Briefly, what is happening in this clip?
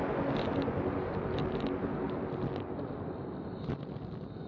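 Wind rushing over the camera microphone and a road bike's tyres humming on asphalt at about 24 mph.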